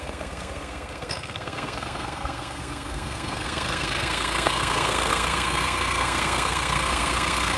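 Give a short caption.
Motorbike engine running under way, with wind rumbling on the microphone.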